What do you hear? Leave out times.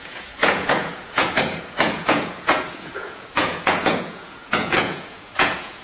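Weco Firefighter firework cake firing shot after shot.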